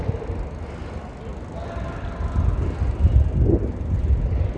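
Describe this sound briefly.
Wind buffeting a handheld phone's microphone.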